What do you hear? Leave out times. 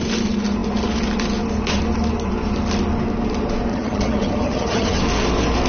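Rustling and scattered light clicks as a nylon insulated delivery backpack with a foil lining is handled, over a faint steady hum.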